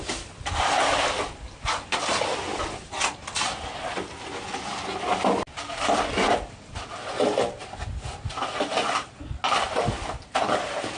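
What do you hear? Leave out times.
A straightedge scraping back and forth over freshly laid wet cement, screeding the floor level in a run of uneven strokes.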